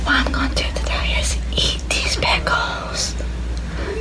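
A woman whispering close to the microphone in short breathy phrases.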